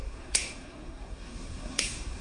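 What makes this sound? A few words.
snaps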